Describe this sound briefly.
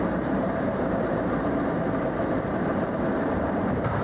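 Wakely roller grinder running steadily while rolling feed grain, a dense continuous machine noise with a few steady high whining tones, as the rolled grain pours from its discharge spout onto a heap.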